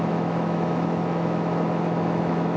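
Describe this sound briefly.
Zodiac light aircraft's piston engine and propeller running steadily, heard from inside the cockpit: an even drone with one strong low hum and many higher steady tones.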